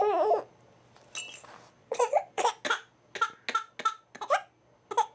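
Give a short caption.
Baby fussing into a cry.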